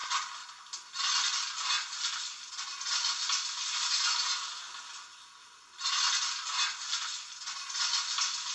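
Steam sounds from the sound decoder of a Märklin/Trix BR 42 model steam locomotive, played through its small onboard speaker: thin, hissing chuffs with no bass, swelling and fading in uneven bursts.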